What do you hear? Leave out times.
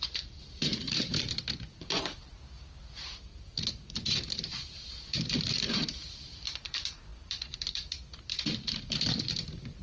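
Plastic parts of a DX Cho ToQ-Oh combining train-robot toy being handled and fitted together by hand.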